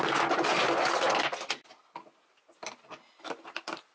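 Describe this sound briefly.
Makeup products being handled and set down on a countertop: irregular clicks and clatter of plastic compacts, tubes and pencils knocking together.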